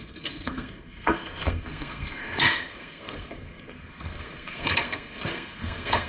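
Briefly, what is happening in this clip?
Scattered light metal clicks, knocks and scrapes of tools working a loosened bearing race in a tractor's bearing housing, with a threaded puller rod and a bar.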